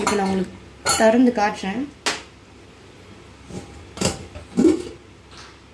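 A metal utensil knocking and clinking against a cooking pot: about five separate sharp knocks in the second half, the loudest near the end.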